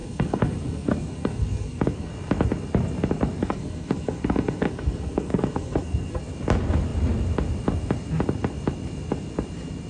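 Distant fireworks display: aerial shells bursting in an irregular string of booms and crackles over a low rumble, with one sharper crack about six and a half seconds in.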